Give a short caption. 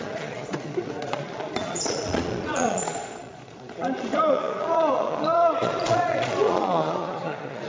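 Players' voices and calls ringing in a large sports hall.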